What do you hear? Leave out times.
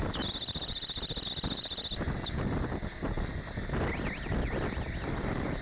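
Loud, steady clattering road and body noise from inside a human-powered pedal car at racing speed.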